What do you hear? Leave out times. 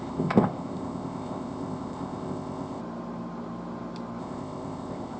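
Scattered small clicks and knocks of hand work on a wooden radio cabinet, with the lid set down and small screws driven with a hand screwdriver, over a steady background hum.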